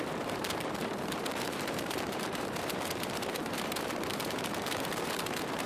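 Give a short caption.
Steady rush of wind on the microphone over road noise from a moving vehicle travelling at speed, loud and unchanging throughout.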